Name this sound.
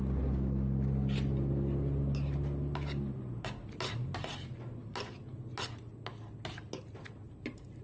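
spoon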